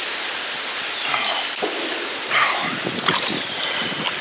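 Shallow creek water sloshing and splashing around an arm working in a muddy hole under a bank, over the steady run of the stream. Two sharp clicks come about one and a half seconds in.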